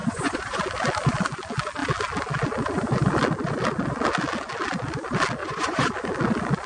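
Seastreak ferry's diesel engines running steadily underway, mixed with rushing water and the uneven rumble of wind on the microphone.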